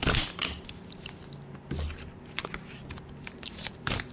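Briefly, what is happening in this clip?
Tarot deck being shuffled by hand: a long run of quick papery clicks and flutters of cards against each other.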